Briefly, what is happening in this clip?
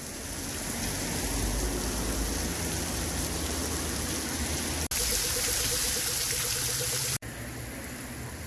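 Outdoor city-street ambience: a steady rush of noise.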